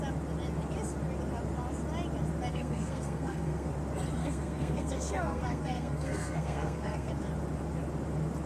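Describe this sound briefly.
Steady low drone of an airliner cabin in flight, with faint, indistinct voices of people talking.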